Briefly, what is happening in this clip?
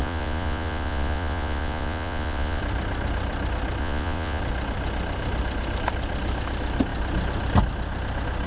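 Vehicle engines idling in stopped city traffic: a steady low rumble.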